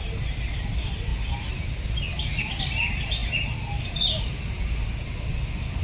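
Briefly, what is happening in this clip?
Outdoor mountain ambience: small birds twittering in four short bursts, over a low steady rumbling noise.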